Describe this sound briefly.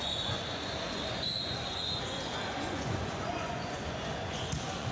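Busy indoor volleyball gym: indistinct voices of players and spectators echo around a large hall.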